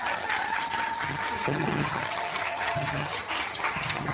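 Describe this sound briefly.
Audience applauding.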